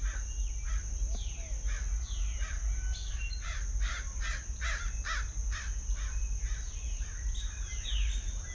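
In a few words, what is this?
crow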